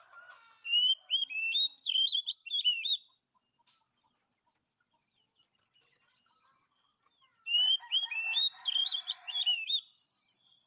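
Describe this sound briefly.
Oriental magpie-robin singing in four loud bursts of fast, high whistled notes mixed with harsh rasping ones, with quiet pauses between them.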